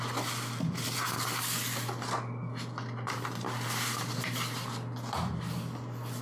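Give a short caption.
Large paper poster sheets being handled and turned over: rustling and sliding in scattered bursts with a few sharp taps.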